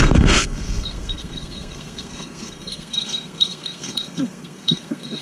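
Leafy ground cover rustling and thrashing as a young Weimaraner lunges and pounces into it, loudest in the first half-second, then scattered softer rustles and clicks. A thin, steady high insect tone sounds underneath.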